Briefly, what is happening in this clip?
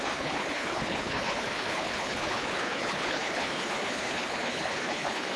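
Mountain waterfall cascading over boulders.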